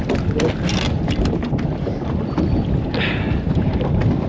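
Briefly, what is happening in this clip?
Wind rushing over the microphone and water lapping at a boat hull.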